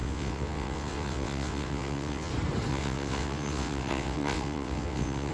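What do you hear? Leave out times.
Thai ordinary passenger train rolling along the track, heard from aboard a third-class carriage: a steady rumble of wheels on rails, with a few sharp clacks from the rail joints.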